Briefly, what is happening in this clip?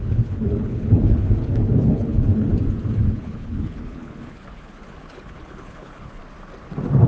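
Rolling thunder comes in long waves over steady rain.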